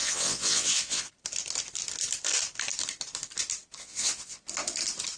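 Foil wrapper of a Pokémon TCG booster pack crinkling in irregular bursts as it is handled and opened, with a few brief pauses.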